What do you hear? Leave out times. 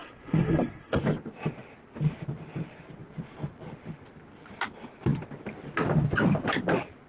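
Hand tools and the metal parts of a shower faucet valve being handled: irregular clicks, knocks and short scrapes.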